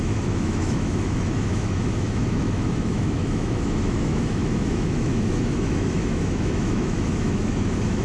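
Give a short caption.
MWM 6.12 TCE six-cylinder turbodiesel of a VW 17.230 EOD bus running steadily while the bus is under way, heard from inside the bus with road noise.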